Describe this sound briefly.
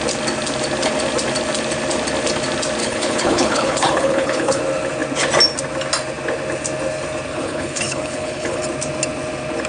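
Small metal lathe running steadily, a slitting saw on a mandrel in the chuck cutting a slot in a brass rod.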